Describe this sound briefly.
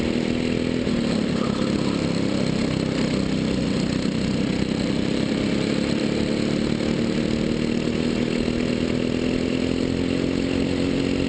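Briggs & Stratton LO206 single-cylinder four-stroke kart engine at racing speed, heard close up. Its pitch drops and picks up again a few times as the kart brakes for corners and accelerates out.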